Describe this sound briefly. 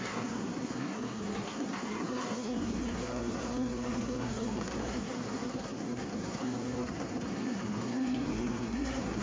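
Sumitomo SH210 hydraulic excavator running as it digs and levels soil.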